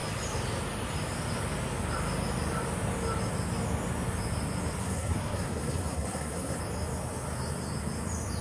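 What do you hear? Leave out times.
Insects chirping steadily: short high chirps repeat at an even pace.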